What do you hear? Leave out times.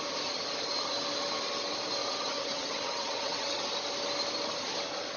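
Makita DSL801 18 V cordless drywall sander running steadily with its pad on the plaster wall.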